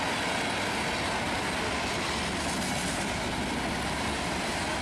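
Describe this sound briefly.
Iron ore hopper cars of a Canadian National freight train rolling past at trackside: a steady rumble of steel wheels on rail with clickety-clack over the rail joints and brief high wheel squeals now and then.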